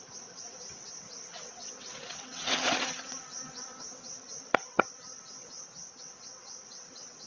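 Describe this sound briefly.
Insects chirping steadily at a high pitch in a fast, even pulse. A few sharp knocks and a short scrape come from honeycomb being cut with a knife on a wooden board.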